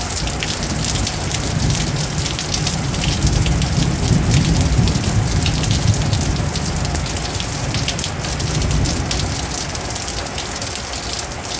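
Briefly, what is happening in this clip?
Heavy rain falling steadily on pavement and ground, a dense hiss of many small drop impacts.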